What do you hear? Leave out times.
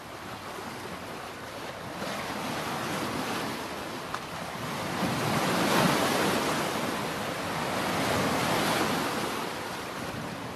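Sea waves washing onto a beach, the surf swelling and easing in slow surges.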